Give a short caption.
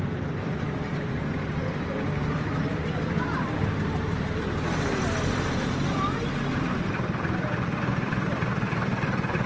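Engines of vintage fire engines and a double-decker bus running as they drive slowly past, with people chattering around them.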